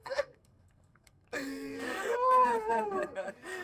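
A person's voice lets out a long, drawn-out wail, starting about one and a half seconds in after a near-silent gap and sliding down in pitch before breaking off.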